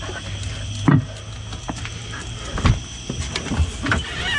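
A storm door being handled and opened: scattered clicks and knocks, the loudest a sharp knock about half a second in, then a wavering squeak near the end. A steady high insect chirring runs underneath.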